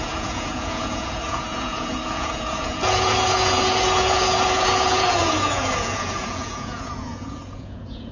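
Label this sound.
hand mixer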